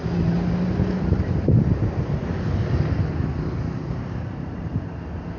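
Wind rumbling on the microphone with a low, steady engine hum that fades over the next few seconds, and a sharp knock a little under one and a half seconds in. A faint, steady high whine runs underneath.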